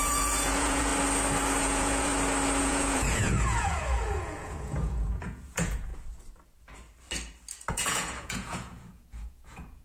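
Table saw running as a cut through a thin wooden panel finishes about half a second in, then switched off about three seconds in, its motor whine falling steadily as the blade spins down. Several light knocks and clicks follow as pieces are handled on the saw table.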